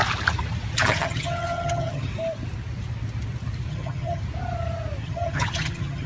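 Shallow muddy water splashing and sloshing as a stick is worked into the mud, with sharper splashes about half a second in and near the end. A bird repeats a call in the background, a long arched note followed by a short one, about every two seconds.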